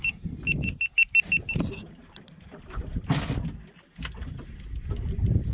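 Fishing reel ticking rapidly, about eight high clicks in a second and a half, as the jig is let back down. Then wind and water noise around the boat, with a short hiss about three seconds in.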